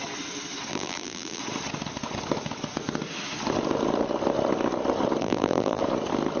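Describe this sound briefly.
A homemade prototype rotary engine turning over with regular ticks.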